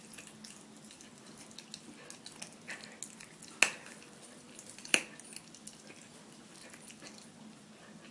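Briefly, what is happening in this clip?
A nine-week-old whippet-Bedlington cross puppy chewing a raw chicken wing: faint, irregular clicks of teeth on meat and bone.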